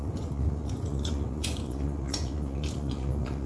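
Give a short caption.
Close-up chewing of soft kubos flatbread, with many small, irregular mouth clicks and hands tearing the bread, over a steady low hum.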